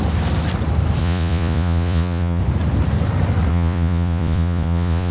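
Motor launch engine running steadily with a low drone, under wind buffeting the microphone and water rushing past the hull; a hiss of spray or wind swells about half a second in.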